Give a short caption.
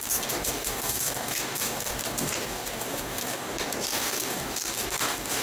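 Small M16 cleaning brush scrubbing Hoppe's solvent into carbon-fouled threads on an M1 rifle barrel: faint, short scratchy strokes at an irregular pace.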